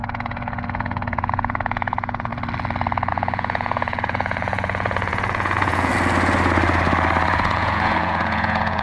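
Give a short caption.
Robinson R22 helicopter flying overhead, the steady beat of its rotor and engine swelling and fading as it manoeuvres.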